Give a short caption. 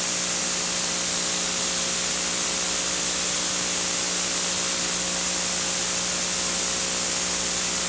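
Steady electrical mains hum with an even hiss and no game sound at all. The programme audio has cut out, leaving only hum and tape noise from the recording chain.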